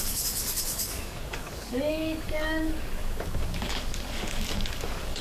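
A short two-note vocal sound, like someone humming or calling out, about one and a half seconds in, over a low background with a few faint clicks near the end.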